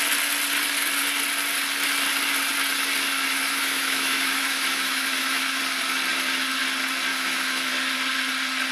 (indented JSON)
{
  "title": "Splat! Cakes N Such - Coffee Grinder",
  "date": "2020-02-21 09:45:00",
  "description": "Audio recording of a coffee grinder being used at Splat! Cakes N' Such, a made from scratch bakery that also serves hand crafted coffee drinks. Audio consists of coffee beans being poured into a coffee grinder, coffee grinder operating, ground coffee being poured into a container, and the process repeating.",
  "latitude": "34.36",
  "longitude": "-84.05",
  "altitude": "366",
  "timezone": "America/New_York"
}